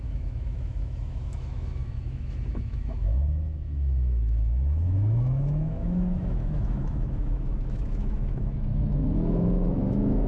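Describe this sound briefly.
2017 Chevrolet Corvette Grand Sport's 6.2-litre LT1 V8 heard from inside the cabin.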